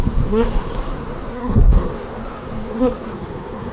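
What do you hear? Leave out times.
Honeybees buzzing at the hive entrance: a steady hum from many bees, with individual bees swelling and fading in pitch as they fly past close by. A few short thumps.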